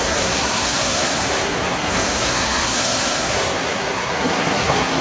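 Ocean surf: a steady rushing wash of breaking waves, with wind on the microphone. Two stretches of brighter hiss come in the first half.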